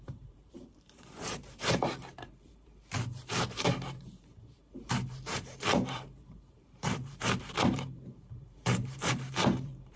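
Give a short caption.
Kitchen knife cutting banana blossom on a wooden cutting board.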